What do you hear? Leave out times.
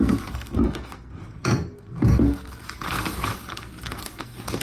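Paper sandwich wrapper crinkling and rustling as a wrapped Subway sandwich is handled and opened.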